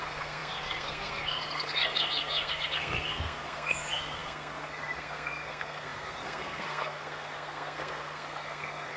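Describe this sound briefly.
Running water of a shallow river flowing over faster, broken water, with songbirds in the trees.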